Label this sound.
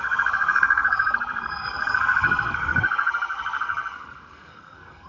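police siren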